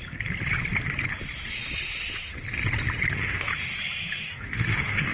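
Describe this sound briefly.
Scuba diver breathing through a regulator underwater.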